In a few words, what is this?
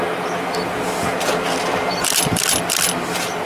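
camera shutter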